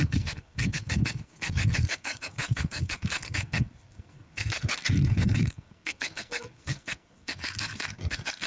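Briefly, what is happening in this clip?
Aerosol spray-paint can hissing in short bursts, amid rapid clicking and rubbing handling noise and occasional low thumps.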